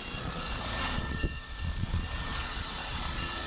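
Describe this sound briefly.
RC model helicopter flying and hovering low, its rotors and drive giving a steady high-pitched whine over a gusty low rumble.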